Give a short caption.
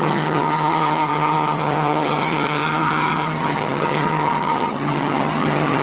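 Several Renault Mégane Trophy V6 race cars running hard on the circuit, their V6 engines overlapping at high revs as the pack goes by.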